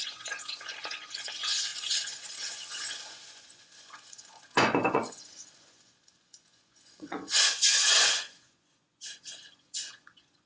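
White wine poured into a small saucepan of hot butter and olive oil, crackling and spitting for about four seconds before dying down. A sharp knock follows about four and a half seconds in, and a louder clatter around seven and a half seconds in.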